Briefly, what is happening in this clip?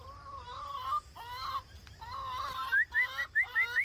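Chickens clucking and squawking.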